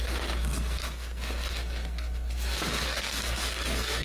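Brown kraft paper wrapping crinkling and rustling as it is unfolded by hand. The crackle eases off in the middle and picks up again near the end.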